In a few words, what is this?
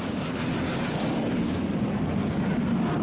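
jet engine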